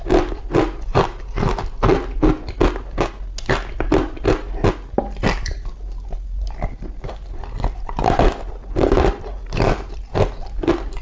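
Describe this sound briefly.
Ice blocks coated in matcha powder being bitten and chewed close up.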